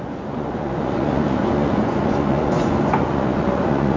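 A steady low rumbling noise that swells about a second in and holds, with a couple of faint clicks near the end.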